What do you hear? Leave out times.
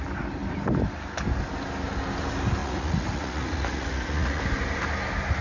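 Wind buffeting the phone microphone in an uneven low rumble, with scattered footsteps and handling thumps on a dirt track.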